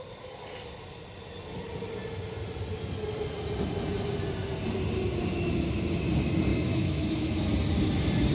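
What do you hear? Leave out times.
Helsinki metro train pulling into an underground station and braking to a stop. The rumble builds as it arrives and runs along the platform, and a whine falls steadily in pitch as it slows.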